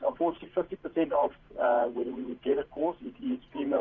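Speech only: one person talking steadily without a break, with no other sound.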